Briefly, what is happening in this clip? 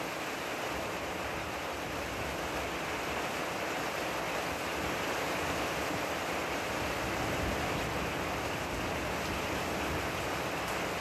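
Steady rain shower, an even hiss of rainfall that holds at the same strength throughout.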